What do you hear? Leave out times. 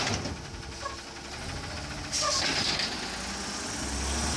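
Autocar WX garbage truck's natural-gas engine revving up and down several times to drive the hydraulics of its Amrep automated side-loader arm as it lifts and dumps carts, with sharp bangs and air-brake hisses in between.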